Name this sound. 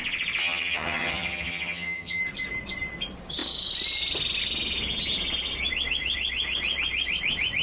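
canary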